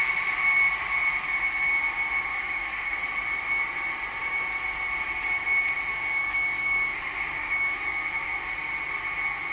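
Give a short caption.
A steady hiss.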